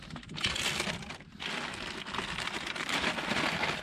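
Close crackling and rustling of gear being handled, full of small clicks. It starts about half a second in, with a short break about one and a half seconds in.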